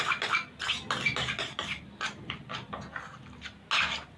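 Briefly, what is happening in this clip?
Homemade glue-and-borax slime being squished and stretched by hand, making irregular sticky clicks and pops.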